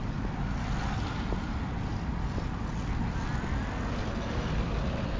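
Steady low rumble of outdoor ambience with no distinct events, and a few faint rising and falling tones about three and a half seconds in.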